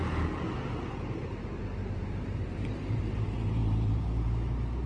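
Large tour bus passing close by, its engine running with a steady low rumble that grows stronger a few seconds in, over road traffic noise.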